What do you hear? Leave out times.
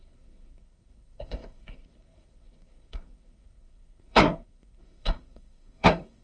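Hard knocks and clinks of small metal type-casting moulds and tools being set down and handled on a workbench: about a dozen separate strikes at uneven intervals.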